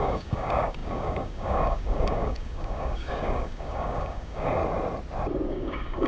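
A person breathing hard and fast, out of breath, about two breaths a second. Near the end there are a few sharp clicks and a knock.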